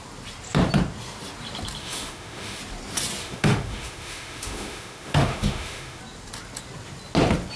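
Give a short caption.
Aikido practitioners' bodies and knees thudding onto tatami mats as throws and breakfalls land in a kneeling technique demonstration.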